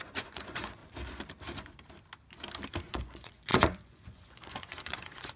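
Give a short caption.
Irregular small clicks and taps of old fuel injectors being worked out of a metal fuel rail by gloved hands.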